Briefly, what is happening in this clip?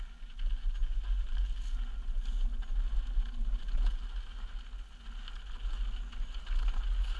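Wind buffeting on an action camera's microphone as a mountain bike descends a rocky dirt trail, with the bike rattling and the tyres crunching over gravel. The buffeting makes a heavy steady rumble, broken by scattered clicks and knocks.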